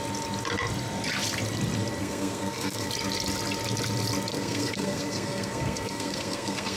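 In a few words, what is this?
draining water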